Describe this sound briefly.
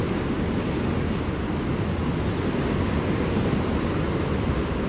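A river in full flood rushing past: a steady noise of fast, churning floodwater, heaviest in the low range.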